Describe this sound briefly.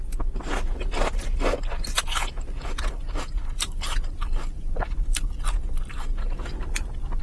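A person chewing crisp lettuce: many irregular crunches and wet bites in quick succession.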